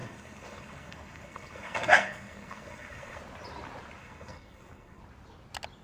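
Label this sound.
cat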